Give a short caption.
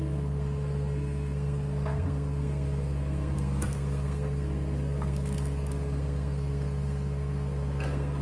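Cat 262D skid steer's diesel engine running steadily while it powers an inverted hydraulic log splitter. A higher hydraulic whine comes and goes several times as the ram works, with occasional sharp cracks and knocks as oak splits and pieces fall.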